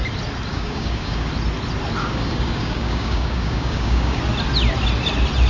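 Birds calling: short chirps and a few quick rising and falling calls, coming thickest near the end, over a steady low rumble.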